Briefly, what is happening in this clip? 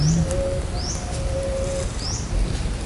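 Wild birds calling in forest ambience.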